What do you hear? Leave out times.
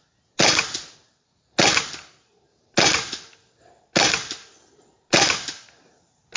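Karma SLS .22 PCP air rifle firing in semi-auto mode.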